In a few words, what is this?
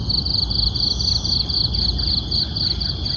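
insect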